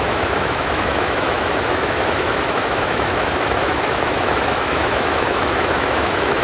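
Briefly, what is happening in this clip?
Steady heavy rain falling, a continuous even hiss.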